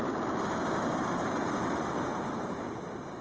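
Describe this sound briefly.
Ocean surf washing up the sand.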